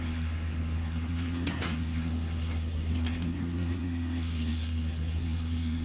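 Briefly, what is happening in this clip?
JCB tracked excavator's diesel engine running steadily under load while the boom swings down and the bucket digs into dirt.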